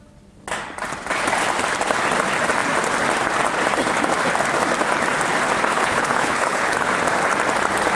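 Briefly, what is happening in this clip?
Concert audience applauding.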